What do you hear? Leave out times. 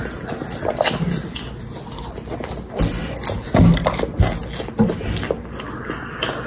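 A person chewing and crunching a mouthful of salted butter popcorn.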